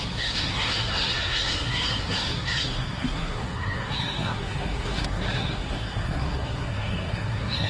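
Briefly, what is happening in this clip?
Many short, high-pitched chirping calls in quick succession over a steady low rumble.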